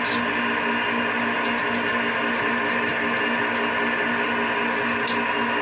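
Metal lathe running steadily, a machine hum with a regular pulsing throb a few times a second. A few short sharp metal clicks: two near the start and one about four and a half seconds in.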